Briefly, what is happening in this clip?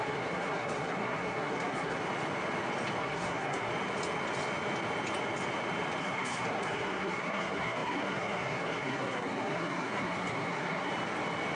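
Steady cabin noise of a Boeing 777-300ER airliner in flight, the even rush of airflow and engines heard from inside the cabin, with a faint high whine and a few faint light clicks.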